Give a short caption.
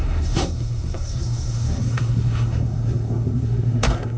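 An engine idling with a steady low hum.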